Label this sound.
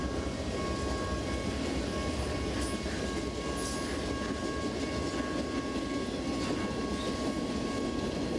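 freight train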